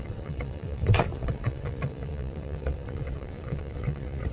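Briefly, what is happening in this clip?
Small wire whisk stirring cold-process soap batter in a plastic bowl, its wires clicking lightly and irregularly against the bowl.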